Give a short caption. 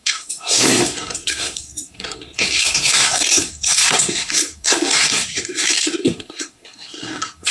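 A person chewing and crunching mouthfuls of green crushed ice, close to the microphone.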